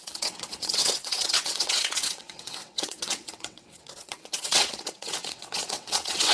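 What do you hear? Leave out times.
Wrapper of a Panini Court Kings basketball trading card pack being torn open and crinkled by hand: an uneven crackling rustle.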